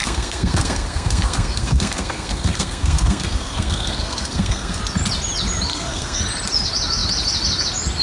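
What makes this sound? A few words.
horse hooves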